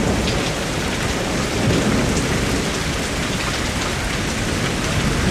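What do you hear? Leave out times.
Steady rain falling, with low rolls of thunder that come and go several times.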